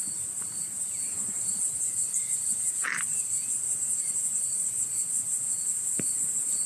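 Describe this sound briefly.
Crickets chirring in the grass: a steady, high, rapidly pulsing trill.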